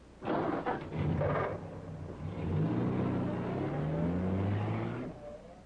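Car engine accelerating away, its pitch rising steadily for about three seconds and then fading out. Two short loud bursts of noise come before it.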